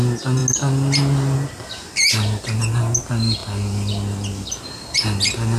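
Lovebirds giving short high chirps, over a low, steady-pitched hum that starts and stops about seven times in bursts of under a second.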